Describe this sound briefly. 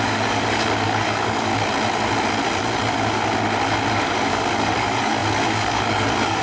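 Twin Pratt & Whitney PW127 turboprop engines of an ATR 42-500 running steadily on the ground: a constant propeller drone with a high whine over it, holding one setting with no rise in power.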